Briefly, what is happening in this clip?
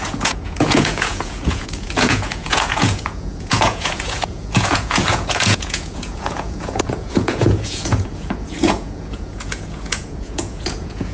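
Pink plastic freezer storage containers handled on a countertop. Lids are pressed and clicked shut and the boxes knock as they are set down, at an irregular pace, with stretches of rustling in between.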